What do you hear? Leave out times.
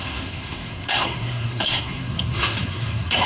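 Food sizzling steadily in a stainless steel wok.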